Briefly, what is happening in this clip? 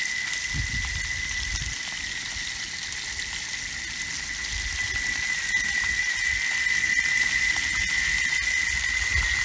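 Fish frying in oil in a pan over a wood fire: a steady sizzle. A thin, steady high-pitched tone runs alongside it throughout.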